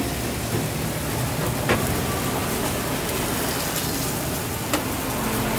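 Fish grilling over glowing charcoal: a steady sizzling hiss with a few sharp crackles, one at the start, one about one and a half seconds in and one about four and a half seconds in.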